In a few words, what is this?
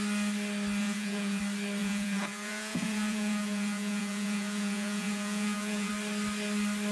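jigsaw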